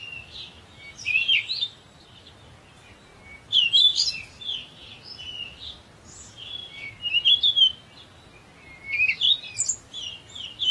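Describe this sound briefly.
Songbirds chirping and twittering.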